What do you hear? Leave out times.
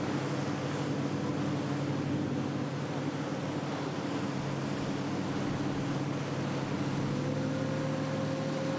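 Choppy sea and spray rushing, with wind buffeting the microphone, over the steady drone of a boat engine.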